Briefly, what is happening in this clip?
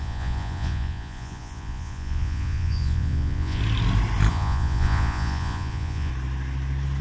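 Diesel engines of six-wheel dump trucks running and revving as they manoeuvre, the engine pitch rising and falling several times.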